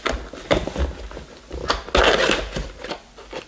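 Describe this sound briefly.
Plastic shrink wrap crinkling and tearing as it is stripped off a hobby box of trading cards, with clicks and taps of the cardboard box being handled. The crackles come in irregular bursts.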